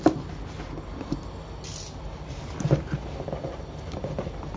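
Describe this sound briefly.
Cardboard shipping box being opened by hand: scattered taps, scrapes and tearing of cardboard and packing tape.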